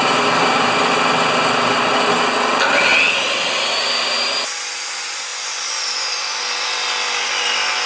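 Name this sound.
generator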